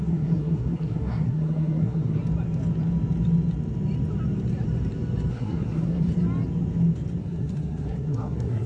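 Steady, even drone of a high-wing turboprop airliner's engines and propellers heard inside the passenger cabin on the approach to landing, a strong low hum with a faint steady tone above it.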